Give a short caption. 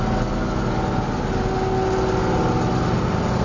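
Engine and road noise inside an old school bus cruising at highway speed: a loud, steady drone whose engine tones drift slowly up and down in pitch.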